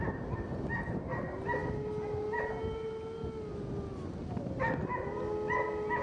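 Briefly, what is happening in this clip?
Siberian husky howling like a wolf: two long howls held at a steady pitch.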